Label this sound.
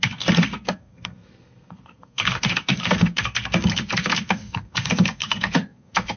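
keyboard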